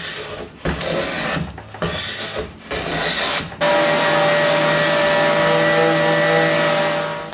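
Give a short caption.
A wooden hand plane shaving the edge of a pine board in a series of quick strokes.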